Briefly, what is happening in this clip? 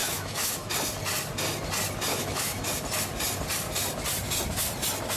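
Antique steam traction engine chuffing.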